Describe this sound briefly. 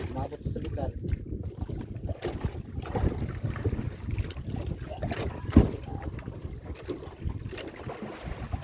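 Wind buffeting the microphone over the wash of the sea.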